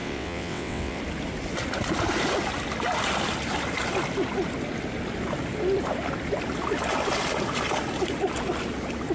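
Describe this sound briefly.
Water splashing and trickling, with many small irregular splashes and knocks.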